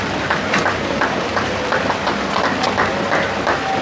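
Steady rain hiss with irregular sharp taps, several a second, standing out above it.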